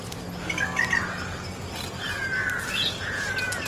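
Birds calling: a string of short chirps and a few longer falling calls, over a faint steady low hum.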